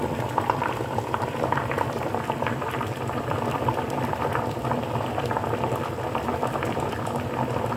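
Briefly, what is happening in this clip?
Water boiling hard in a pot of eggs on an electric cooker's glowing ring: a steady bubbling with many small crackling pops.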